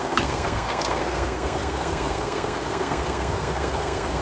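Beef bulgogi simmering in its soy-based sauce in a pan: a steady sizzling, bubbling hiss with a few small pops near the start.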